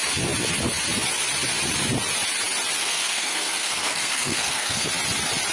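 Waterfall pouring down a rock face close by: a steady rushing hiss of falling water and spray.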